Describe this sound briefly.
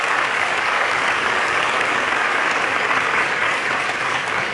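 Audience applauding.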